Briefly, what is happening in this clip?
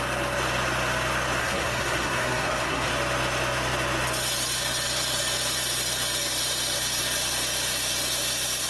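Engine-driven walk-behind floor saw running steadily while cutting asphalt with a water-cooled blade.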